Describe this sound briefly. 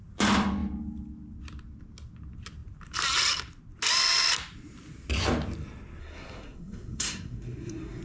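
Cordless drill/driver whining in several short runs as it backs out the small screws of a chainsaw carburetor, opening it to get at the diaphragm.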